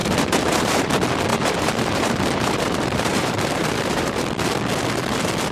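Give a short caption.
Steady rushing road and wind noise of a car driving fast through a road tunnel.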